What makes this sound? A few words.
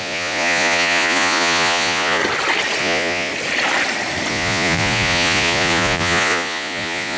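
lake waves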